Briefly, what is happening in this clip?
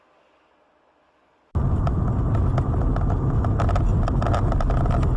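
Car driving on a winter highway, picked up inside the cabin by a dashcam.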